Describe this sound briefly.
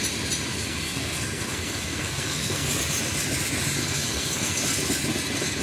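Freight cars of a ballast train rolling past, a steady rumble with the clickety-clack of wheels over the rails.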